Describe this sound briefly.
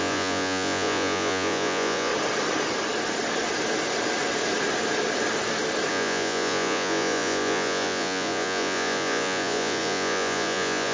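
Handheld blow dryer with a concentrator nozzle running steadily, blowing hot air onto a vinyl wristband skin to shrink it onto the band.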